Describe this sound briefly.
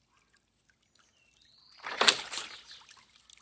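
Water splashing in a small dog pool as the dog moves in it.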